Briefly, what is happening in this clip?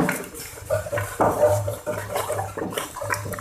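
Wooden spoon stirring thick mustard-greens saag in a large metal pot, making irregular scrapes and knocks against the pot as the saag is fried and mixed.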